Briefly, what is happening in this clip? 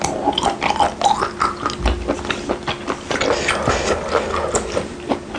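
Close-miked chewing and wet mouth sounds of someone eating spicy stir-fried octopus with thick bunmoja glass noodles: quick irregular smacks and clicks.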